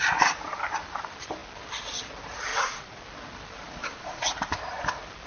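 Paper of an old handwritten book rustling as a hand turns and smooths its pages: soft, faint swishes and brushes, the longest about two and a half seconds in.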